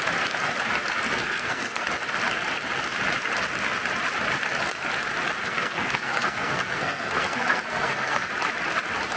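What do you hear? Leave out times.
Large stadium crowd of football supporters applauding, a steady dense clapping that keeps an even level throughout.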